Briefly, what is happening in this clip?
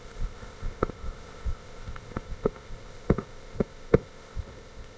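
Mountain bike clattering down a rough dirt trail: irregular sharp knocks and rattles from the bike jolting over roots and stones, over a steady low rumble, with a faint steady whine underneath.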